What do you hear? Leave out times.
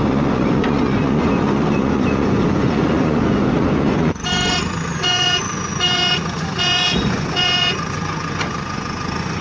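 JCB 3DX backhoe loader's diesel engine running steadily under load as the backhoe digs soil.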